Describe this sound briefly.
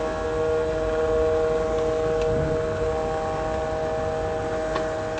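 Hornby Class 395 Javelin OO-gauge model train's electric motor humming faintly as the train crawls at a very slow speed on the train set's low-output controller, with a few faint clicks.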